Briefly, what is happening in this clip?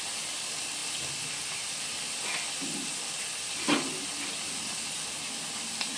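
Diced onion and bell peppers sizzling steadily in a nonstick wok, a hiss that stays even throughout. A few sharp clicks and knocks break in.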